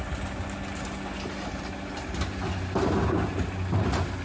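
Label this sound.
garbage truck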